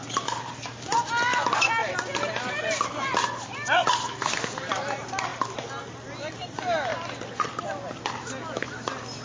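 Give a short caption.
Pickleball paddles hitting plastic balls: sharp hollow pops in irregular succession from several courts at once, over a background of people's voices.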